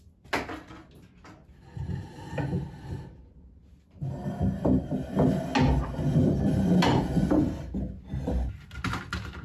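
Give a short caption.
Household objects being handled by hand.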